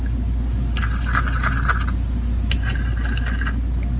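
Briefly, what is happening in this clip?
Nozzle of a tube of adhesive scratching along the edge of a phone's frame as glue is laid around it, in four short scratchy strokes over a steady low hum.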